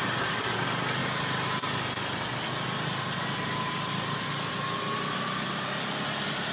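Steady outdoor background noise with a low hum, like distant motor traffic, and a few faint clicks; a faint drawn-out tone sounds through the middle.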